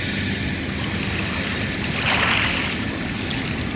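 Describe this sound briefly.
Light rain falling on shallow lake water.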